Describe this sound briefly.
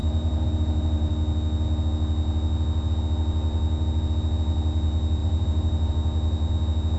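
Steady drone of a small single-engine piston airplane's engine and propeller while climbing out, heard in the cabin through the headset intercom.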